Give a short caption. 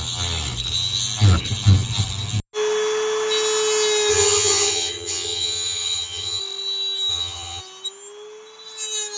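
Handheld rotary tool with a cutoff wheel cutting small pieces off a model locomotive's boiler support part.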